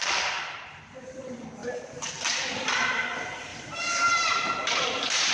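Ice hockey play on an indoor rink: skate blades scraping the ice in several short hissing bursts, with thuds of stick and puck and distant voices calling out.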